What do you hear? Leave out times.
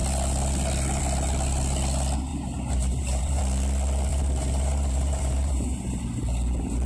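The four-cylinder diesel engine of a Zetor 7011 tractor runs steadily under load while pulling a harrow through muddy ground, with a deep, even drone.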